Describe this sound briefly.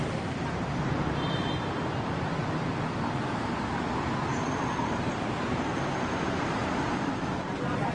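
Busy street-market ambience: steady road traffic noise, with people's indistinct voices and chatter over it at times.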